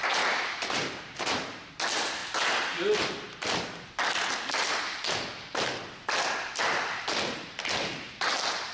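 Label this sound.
clapping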